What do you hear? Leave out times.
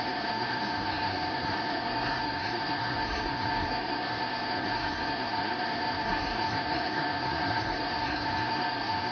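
Steady electrical hum and hiss from a webcam's microphone, with several fixed tones held at one pitch and no change in level throughout.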